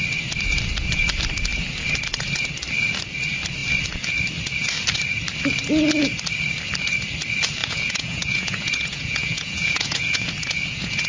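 Fire crackling, with irregular sharp snaps over a steady hiss, together with a high chirping pulse repeating about four times a second. A single short low call sounds about five and a half seconds in.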